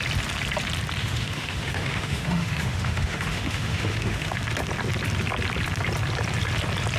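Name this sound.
frying food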